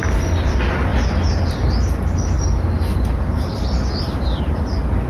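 Small birds chirping repeatedly, short high chirps and quick falling notes, over a steady low outdoor rumble.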